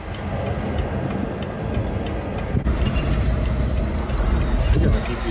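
Semi truck's diesel engine running at low speed, heard from inside the cab while the rig is being maneuvered, with a sharp knock about two and a half seconds in and a thump near the end.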